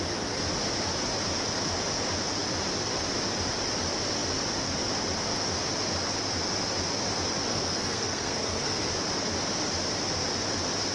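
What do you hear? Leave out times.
Whitewater river rapids rushing steadily, an even roar of water with a constant high hiss over it.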